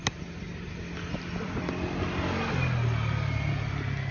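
A motor vehicle passing: its engine hum grows louder to a peak about three seconds in and drops in pitch as it goes by. A single sharp click about a quarter second in.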